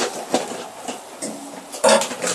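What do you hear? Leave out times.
Expanded polystyrene foam crunching and squeaking in irregular bursts, about a dozen, with short quiet gaps between.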